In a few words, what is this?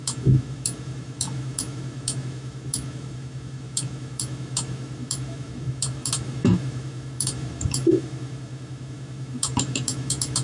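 computer mouse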